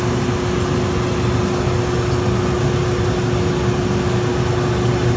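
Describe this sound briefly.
Steady machine hum: one constant tone over a low rumble, with no change in level.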